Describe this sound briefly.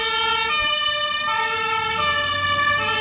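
German two-tone sirens (Martinshorn) on fire engines responding to an emergency, the two pitches alternating in a steady hi-lo pattern.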